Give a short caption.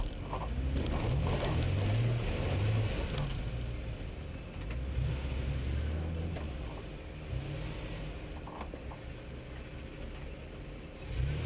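Off-road four-wheel drive's engine working at low speed up a rocky track, its note rising and falling with the throttle.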